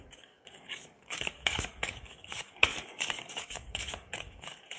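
A deck of large oracle cards being shuffled by hand: a run of quick, irregular papery slaps and flicks.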